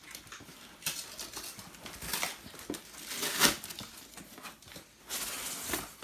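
Cardboard shipping box being opened: packing tape being cut and torn, with scraping and crinkling of the cardboard, a sharp crack about halfway and a longer rustle near the end.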